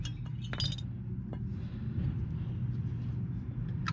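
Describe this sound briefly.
Metal-on-metal clinking and tapping as worn brake pads and their clips are pried out of a steel caliper bracket with a screwdriver: scattered sharp clicks.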